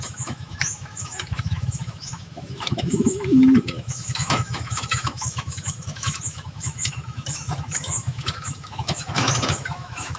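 Pigeons cooing in a loft close by, with one clear coo about two and a half seconds in. Scattered light clicks and rustles come from hands handling small items.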